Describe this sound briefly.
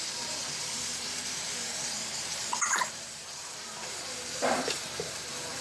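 Pomfret braising in a little liquid in a steel pan on a gas burner, sizzling with a steady hiss. A few sharp clicks stand out.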